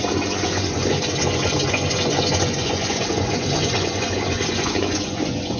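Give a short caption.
Water running steadily into the tub of a Polytron Zeromatic single-tub top-loading washing machine during a fill, with a steady electrical hum.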